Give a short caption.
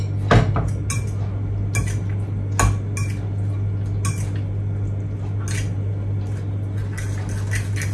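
A fork stirring cooked instant noodles and beaten egg in a bowl, clinking and tapping against the bowl in irregular strokes.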